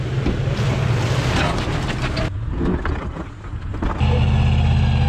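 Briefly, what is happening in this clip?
Pickup truck engine running as it drives, with wind noise on the microphone, in several short clips that change abruptly.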